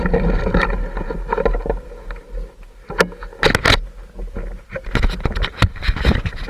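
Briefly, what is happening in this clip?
Off-road motorcycle engine pulling along a rough, rocky trail.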